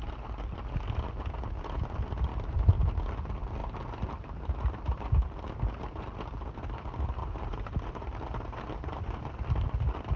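Steady rain falling on a garden and yard, an even patter, with occasional low thumps.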